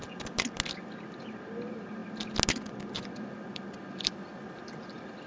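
Scattered faint clicks and scratches of a pen writing on lined notebook paper, with one louder tap about two and a half seconds in, over a faint steady hum.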